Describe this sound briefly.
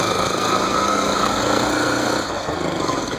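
Riding lawn mower engine running as the mower drives along, its pitch climbing and dropping back several times as it speeds up and eases off. The owner reports the mower's gears are misaligned.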